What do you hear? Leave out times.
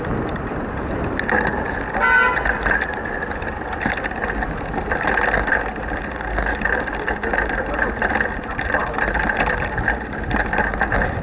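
Bicycle rolling over cobblestones, picked up by a bare action camera clamped to the handlebars: a constant rumble and rattle from the tyres and frame, jolted by many small knocks from the stones.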